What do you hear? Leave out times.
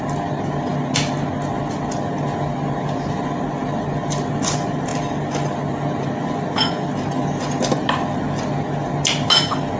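Eating at a table.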